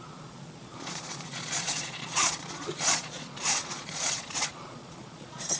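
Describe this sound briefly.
Small RC servos buzzing in short bursts as they swing the foam model airliner's control surfaces back and forth, in several quick groups with short pauses between them.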